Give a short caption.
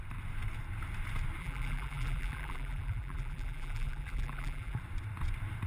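Enduro mountain bike descending a rough, rocky gravel trail at speed: wind rushing over the microphone, with the tyres crunching over stones and the bike rattling in many small clicks.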